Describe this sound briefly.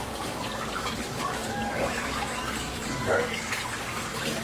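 Kalamansi bush leaves rustling and stems snapping as fruit is picked by hand.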